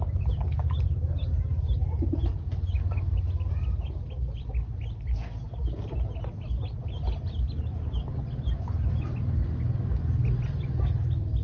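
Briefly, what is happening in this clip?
A crowd of newly hatched Pekin ducklings peeping continuously over a steady low rumble.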